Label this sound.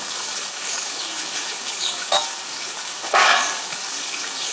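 water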